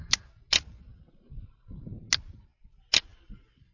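Computer mouse clicking: four sharp clicks, two in quick succession near the start, then two more about two and three seconds in, over a faint low background rumble.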